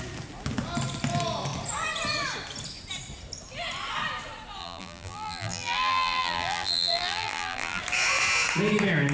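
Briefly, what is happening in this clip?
Basketball game sounds on a hardwood gym floor: a ball dribbling and many short high sneaker squeaks as players run, with shouts from players and spectators.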